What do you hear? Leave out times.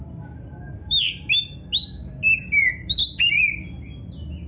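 Oriental magpie-robin (kacer), black-breasted form, singing: two loud runs of clear whistled notes, many sliding down in pitch.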